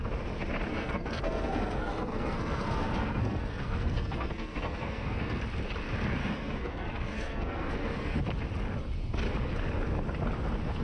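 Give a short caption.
Mountain bike on a rough forest singletrack: loud, steady wind buffeting the camera microphone over the rumble of tyres on the trail, with scattered knocks and rattles from the bike.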